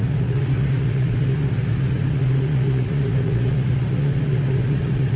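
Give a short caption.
Electric linear actuator motor of a MET LIFT UP medical bed running, moving the leg section: a steady low electric hum that holds one pitch.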